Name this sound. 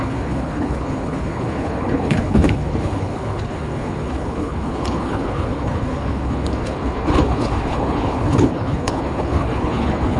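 car door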